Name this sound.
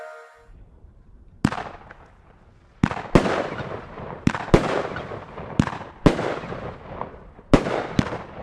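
firework battery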